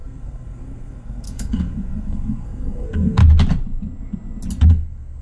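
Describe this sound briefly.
Computer keyboard keys and mouse buttons clicking in short clusters.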